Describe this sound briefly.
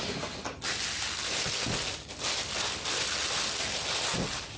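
Clear plastic bag crinkling and rustling in irregular bursts as a lump of green fondant is handled inside it and pulled out.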